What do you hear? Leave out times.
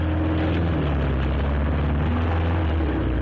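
An engine running steadily.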